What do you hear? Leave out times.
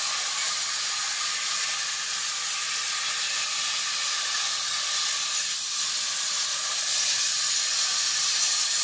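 LGK 200A air plasma torch on a CNC cutting table cutting 25 mm thick metal plate: a steady, loud hiss of the plasma arc.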